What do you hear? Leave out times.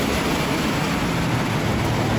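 Wind buffeting a phone's microphone outdoors, a steady loud rumble, with a car driving past on the street.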